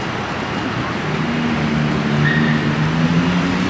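Road traffic noise, with a nearby motor vehicle's engine humming steadily from about a second in.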